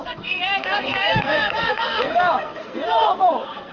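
Several voices shouting and calling at once across an open football pitch, with crowd chatter behind them.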